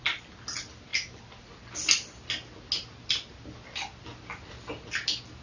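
Close-up eating sounds: soft chewing and mouth smacks, mixed with light clicks of chopsticks and a spoon against dishes, about two short sounds a second.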